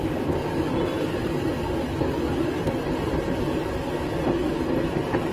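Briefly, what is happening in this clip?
Potato vadas deep-frying in a large kadai of hot oil over a gas burner.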